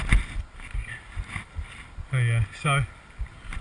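A runner's footfalls on a muddy trail, picked up through a chest-mounted GoPro along with rubbing and jolting of the mount: two hard knocks at the start, then softer, irregular thuds.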